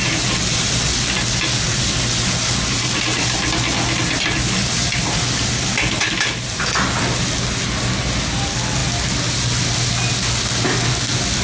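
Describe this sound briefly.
Sliced onions sizzling in butter in a metal sauté pan as they start to cook down toward caramelizing.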